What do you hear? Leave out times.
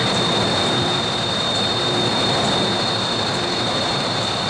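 MTR M-Train electric multiple unit standing at a station platform with its equipment running: a steady roar with two steady high-pitched whines and a low hum that comes and goes.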